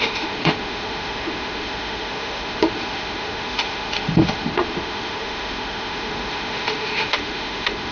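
Hinged black walnut box being opened and closed by hand: about six sharp wooden knocks and clacks of the lid against the box, the loudest about halfway through, with faint light clicks in between.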